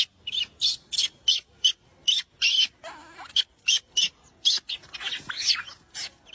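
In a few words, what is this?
monkey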